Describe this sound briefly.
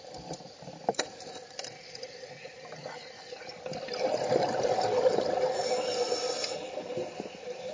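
Scuba diver breathing through a regulator underwater.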